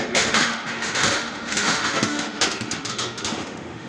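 Irregular scuffing and rustling noises with short clicks, close to the microphone, fading near the end.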